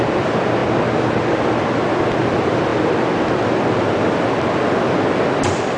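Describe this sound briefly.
Steady loud noise of running industrial machinery, with a low hum underneath.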